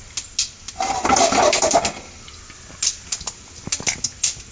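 Mustard seeds and red chilli pieces crackling in hot oil in a nonstick kadai: scattered sharp pops of the seeds spluttering in the tempering. About a second in, a louder noise lasts about a second.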